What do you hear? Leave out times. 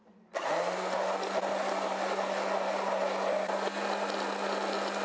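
Electric stick blender puréeing thick chickpea and tahini paste into hummus. A low motor hum runs first.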